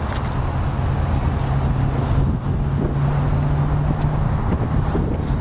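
Ford F-150 Limited's 5.4-litre V8 idling steadily, with a constant low hum.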